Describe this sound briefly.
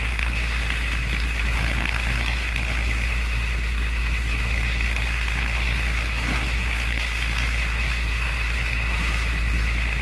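Small engine of an aerial survey aircraft running steadily, close to its onboard camera, with an even pitch and a high steady whine on top.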